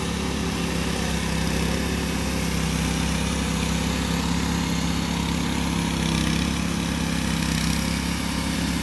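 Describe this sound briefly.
Several walk-behind concrete power trowels running steadily, their engines making an even hum.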